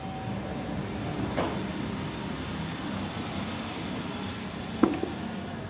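Steady rumbling background noise, with two brief knocks, the louder one about five seconds in.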